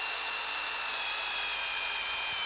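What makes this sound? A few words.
cordless drill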